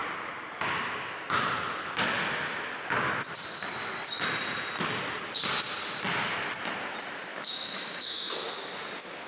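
A basketball bouncing on a hardwood gym floor in repeated thuds that echo around the hall. From about three seconds in, many short high squeaks of sneakers on the court join them.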